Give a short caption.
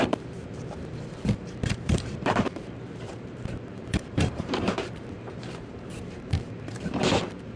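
Long-reach stapler driving staples through the spines of folded paper booklets: a dozen or more sharp clunks at irregular intervals, mixed with the rustle and slap of paper being handled and lined up.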